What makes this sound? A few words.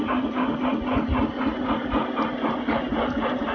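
model locomotive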